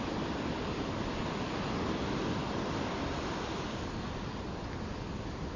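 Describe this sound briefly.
Ocean surf breaking and washing up the beach: a steady rushing noise, with wind blowing on the microphone.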